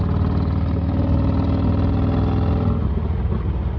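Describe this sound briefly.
Vincent 1000cc V-twin motorcycle engine running steadily under way through an open straight-through exhaust, heard from the saddle.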